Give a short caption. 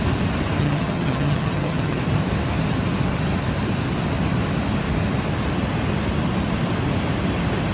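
Wide waterfall rushing steadily, an even noise with no breaks.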